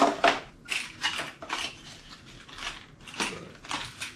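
Plastic and cardboard fishing-lure packaging crinkling, rustling and clicking as it is pulled open by hand, busiest in the first half second, with a sharper clack about three and a half seconds in.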